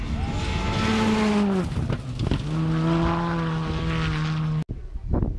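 Rally car engine at high revs on a gravel stage: the pitch falls as the driver lifts, breaks briefly, then holds steady at high revs for about two seconds. It cuts off abruptly about four and a half seconds in, giving way to another engine with sharp cracks.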